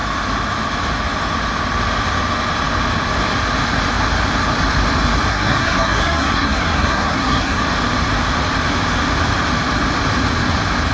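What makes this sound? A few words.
motorcycle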